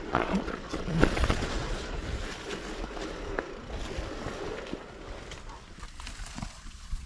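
Wind rumble on the camera microphone with scattered knocks and rattles from a mountain bike on a rough dirt trail; the rattling eases off about six seconds in.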